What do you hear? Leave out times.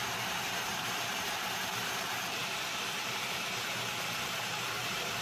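Food processor motor running steadily at speed.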